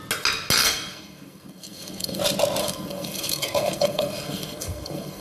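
Soaked rice being tipped into boiling water in an aluminium pot. A few sharp knocks of utensils against the pot and bowl come within the first second, then the boiling water bubbles softly with a few faint clinks.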